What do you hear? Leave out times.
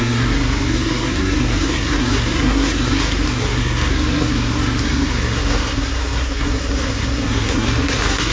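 KTM 1290 Super Adventure R's V-twin engine running at low revs as the bike rides slowly along a dirt track, the revs dipping and picking up again a few times. A few sharp knocks from the wheels on the rough surface come through.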